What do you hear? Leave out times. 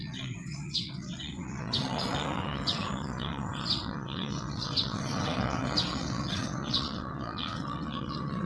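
Small birds chirping over and over.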